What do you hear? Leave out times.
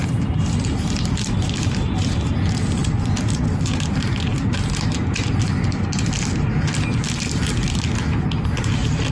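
Plastic zip-top bag crinkling and rustling as it is handled and pressed flat by hand to push the air out.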